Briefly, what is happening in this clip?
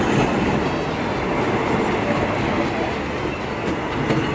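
A passing passenger train's coaches rumbling and clattering over the rails on the adjacent track, blended with the running noise of the moving train it is heard from.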